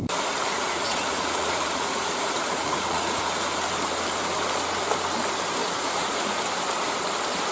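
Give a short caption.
Shallow river running over rocks in small rapids.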